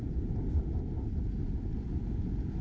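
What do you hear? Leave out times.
Steady wind rumble on an action camera's microphone while cycling, with road traffic underneath.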